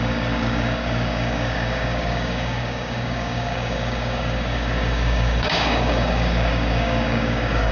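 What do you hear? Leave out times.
John Deere 3720 compact tractor's diesel engine running steadily while it plows snow.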